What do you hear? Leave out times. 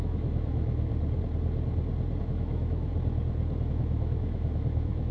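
Motorcycle engine idling steadily, a low even running note with no revving.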